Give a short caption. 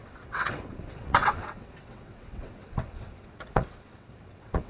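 A short hand tool chopping and scraping into packed dirt: about eight irregular hits, some sharp thuds and some gritty scrapes with soil scattering.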